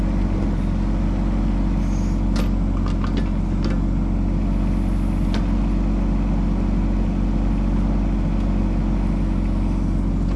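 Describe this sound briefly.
Bobcat E10 mini excavator's diesel engine running steadily as the machine digs.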